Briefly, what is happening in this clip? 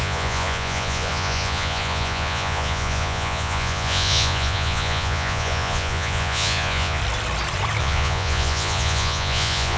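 Steady outdoor rushing ambience, like running water or wind.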